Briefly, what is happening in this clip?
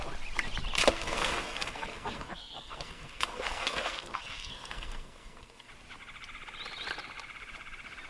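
A hooked bass thrashing and splashing at the water's surface during a short fight.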